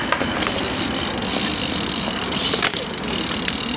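BMX bike rolling on concrete: steady tyre noise with a few sharp clicks and knocks from the bike.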